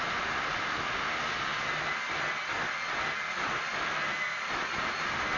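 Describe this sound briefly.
Cordless drill running continuously, drilling overhead into the aluminium folding door's head frame.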